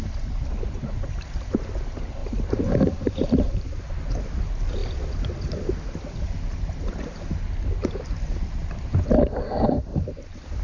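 Steady low rumble of wind buffeting the microphone, with scattered knocks and bumps and a louder burst about nine and a half seconds in.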